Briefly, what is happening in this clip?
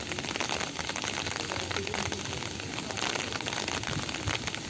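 Steady rain falling: an even hiss with many close drops landing as sharp, separate ticks.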